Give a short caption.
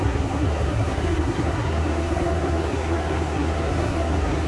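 Steam train running along the track: a loud, steady rumble.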